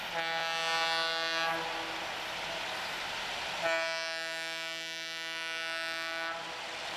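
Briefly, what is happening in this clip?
Air horn of an approaching GM G22UB diesel freight locomotive.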